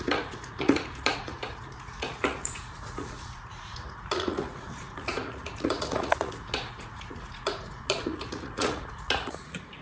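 Small dogs eating from their bowls, one of them a metal bowl: a faint, irregular run of small clicks and taps as the food and bowls are nosed about and chewed.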